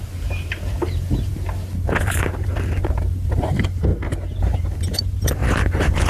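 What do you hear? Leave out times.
Irregular metal clicks and scrapes of a Torx key and fittings being worked on the EGR pipe's ring and bolt.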